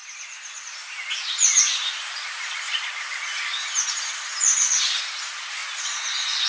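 Nature ambience of small birds chirping over a steady high hiss. It fades in at the start, with short high chirps every second or so, and cuts off abruptly at the end.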